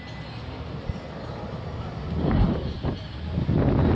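Air rushing over the onboard microphone of a Slingshot ride capsule as it swings through the air: a steady rushing rumble, quieter at first, then swelling into two louder gusts in the second half.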